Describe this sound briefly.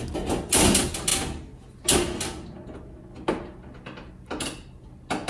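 Sheet-metal electrical panel door and cover being handled: a series of clacks and rattles.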